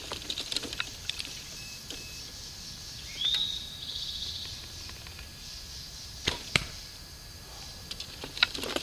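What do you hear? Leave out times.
A bow being shot: a few sharp snaps of the string as arrows are loosed. Birds chirp between the shots.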